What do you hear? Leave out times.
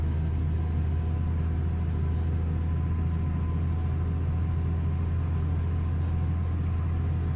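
Case Puma 155 tractor's six-cylinder diesel engine pulling a seedbed cultivator through the soil.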